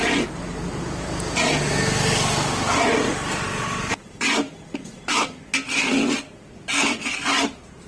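A metal stirring rod scraping through a stiff flour mixture against the inside of a large metal wok (kadai), in repeated rasping strokes, about two a second. A steady low rumble underlies the first half and drops away about halfway through.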